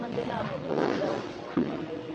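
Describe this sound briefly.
People's voices talking.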